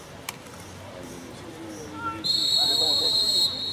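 A referee's whistle blows one steady, high-pitched blast of just over a second, starting about two and a half seconds in, blowing the play dead. Voices from the sideline and spectators run underneath.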